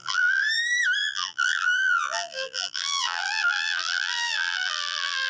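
A toddler's high-pitched squeals and shrieks: short cries at first, then one long unbroken shriek from about three seconds in.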